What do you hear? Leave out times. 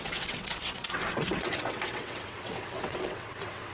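A small dog's paws scrabbling and pattering on pavement in a quick dash.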